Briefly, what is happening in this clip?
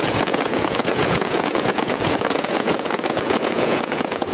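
Fireworks display finale barrage: many aerial shells and ground fountains firing at once, so their bangs and crackles come in rapid, overlapping succession and run together into one continuous loud volley.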